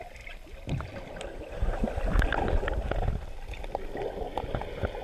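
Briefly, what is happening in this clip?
Muffled underwater water noise heard through a submerged camera.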